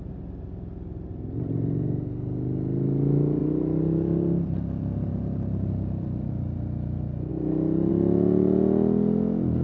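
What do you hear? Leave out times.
KTM 1290 Super Adventure S's V-twin engine through an aftermarket Wings exhaust, accelerating in four runs of rising revs, each cut short by a quick gear change, and easing off in between.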